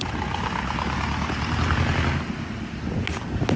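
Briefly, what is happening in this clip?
Steady low rumble of outdoor background noise, with a few sharp clicks or knocks.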